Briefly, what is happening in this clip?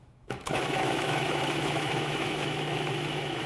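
A few light knocks.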